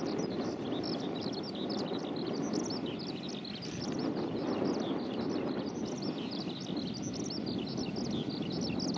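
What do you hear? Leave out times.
Many birds chirping in quick, continuous short notes over a low rushing noise that swells and fades.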